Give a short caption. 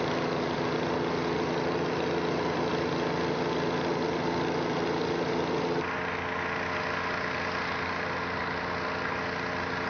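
Twin six-cylinder Detroit Diesel 71-series two-stroke diesel engines of an 18-ton Chamberlain tractor running steadily under load while pulling a wide seeder.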